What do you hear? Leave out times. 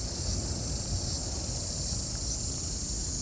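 Steady chorus of insects, most likely crickets, a continuous high-pitched trill that never breaks, over a low rumble and a few faint ticks.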